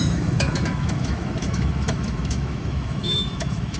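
Motorcycle engine idling steadily, with a few light clicks scattered over it.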